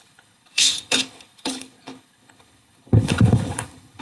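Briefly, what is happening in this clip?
Hand screwdriver driving screws into a ceiling fan's metal motor housing.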